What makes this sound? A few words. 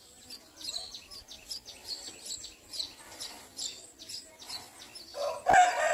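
rooster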